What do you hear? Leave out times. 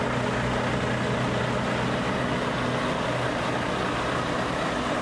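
Diesel engine of a Volvo FM tipper truck running steadily while the tipper body is raised.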